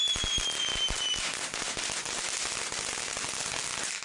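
Small youth-firework spitters burning: a dense, irregular crackle of sharp pops over the hiss of spraying sparks. A steady whistle slowly drops in pitch and stops about a second in. The sound cuts off abruptly just before the end.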